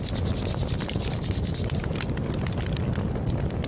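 Crackling fire: a steady low rumble of flames with frequent sharp pops and snaps scattered through it.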